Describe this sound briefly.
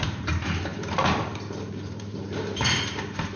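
Plastic casing of an old over-sink water heater knocking and scraping as it is worked off the wall by hand.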